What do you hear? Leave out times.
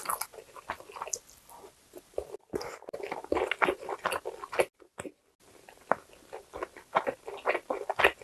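Close-miked mukbang chewing of a mouthful of rice and side dishes: quick, irregular wet crunching and mouth clicks.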